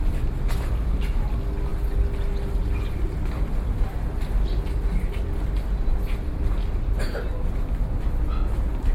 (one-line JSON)
{"title": "Huangpu District, Shanghai - Walking through the old house", "date": "2013-11-29 16:27:00", "description": "Walking in the roadway in the community, Old area is about to be demolished, Walking in the narrow old residential shuttle, Binaural recording, Zoom H6+ Soundman OKM II", "latitude": "31.23", "longitude": "121.48", "altitude": "10", "timezone": "Asia/Shanghai"}